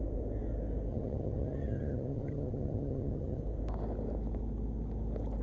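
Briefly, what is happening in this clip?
A loud, steady low rumble.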